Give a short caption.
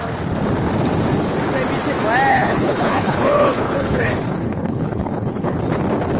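Wind buffeting the microphone over the steady running and road noise of a loaded Chevrolet D20 pickup climbing a long hill.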